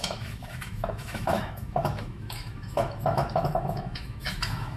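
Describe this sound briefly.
Hands working on the wiring connector of an electric power steering rack.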